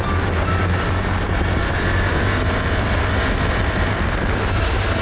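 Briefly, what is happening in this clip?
Can-Am Outlander XMR 1000 quad's V-twin engine running while the quad is under way, a steady low drone.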